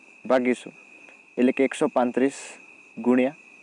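A cricket trilling, one steady high-pitched note that carries on without a break under a man's voice speaking in short phrases.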